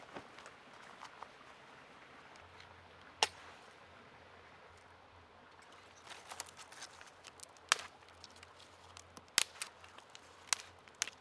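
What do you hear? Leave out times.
Newly lit campfire of dry conifer twigs and split kindling crackling.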